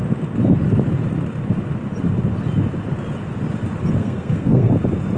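Rice combine harvester running close by, a loud steady rumble that surges now and then, with wind buffeting the microphone.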